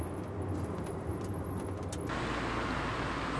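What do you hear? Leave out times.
Car driving, heard from inside the cabin: a steady low engine hum with small rattles and clicks.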